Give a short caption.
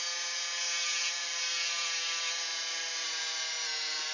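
Belt grinder's electric motor running steadily, spinning a wheel on its tool arm while a Bowie knife is held against it.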